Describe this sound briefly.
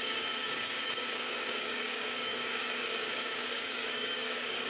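Electric hand mixer switching on and running steadily at medium speed, a steady motor whine, its twin whisk beaters whipping egg whites into a thick foam.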